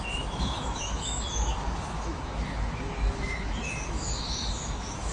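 Small birds chirping in short, scattered calls over a low, steady background rumble.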